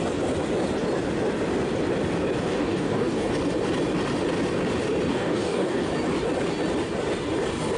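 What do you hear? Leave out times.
CSX freight train of tank cars, covered hoppers and boxcars rolling past close by: a steady, loud rumble of steel wheels on the rails.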